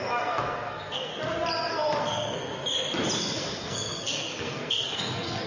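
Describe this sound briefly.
Game sounds in a gymnasium: a basketball bouncing on the hardwood floor, short high-pitched sneaker squeaks, and indistinct shouts from players and crowd carrying through the hall.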